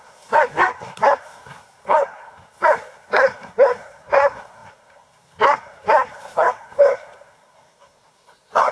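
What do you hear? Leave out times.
East Siberian Laika barking steadily at a wild boar, the bay-barking of a hunting dog holding game.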